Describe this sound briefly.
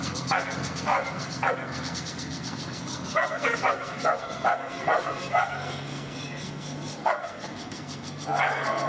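A dog barking in bouts.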